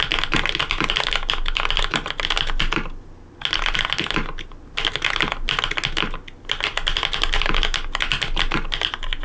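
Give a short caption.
Typing on a Geonworks Frog TKL custom mechanical keyboard with an aluminium plate, tape-modded PCB and lubed Cherry MX Black linear switches (Kailh Pro Burgundy stems, 66 g springs): rapid runs of keystrokes in bursts, with short pauses a few times.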